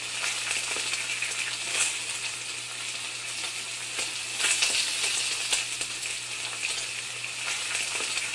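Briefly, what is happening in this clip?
Food frying in a hot pan: a steady crackling hiss with irregular louder pops, over a faint low hum.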